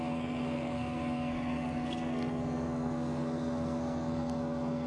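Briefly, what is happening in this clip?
Boat outboard motor throttling up.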